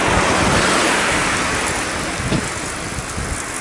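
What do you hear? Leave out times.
Riding a bicycle on a road.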